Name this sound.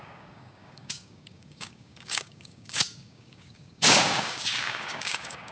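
rifle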